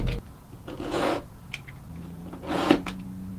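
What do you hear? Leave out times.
Utility knife blade drawn through leather along a steel ruler, a scraping cut.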